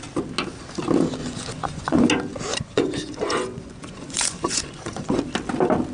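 Dry sticks being laid onto a small wood fire in a metal barrel stove: a series of sharp wooden clacks and knocks, about half a dozen, the loudest about four seconds in.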